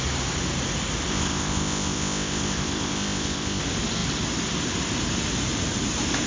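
EP07 electric locomotive pulling slowly out of the station past the platform: a steady, even running noise of the locomotive and its wheels with a low hum underneath.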